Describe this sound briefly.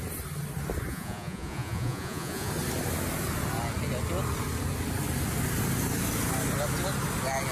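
An engine running steadily throughout, a continuous low drone.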